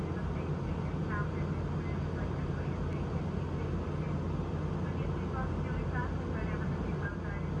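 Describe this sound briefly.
Steady cabin drone of a Boeing 717-200 in flight: its rear-mounted Rolls-Royce BR715 turbofans and the air rushing past, with indistinct passenger chatter underneath.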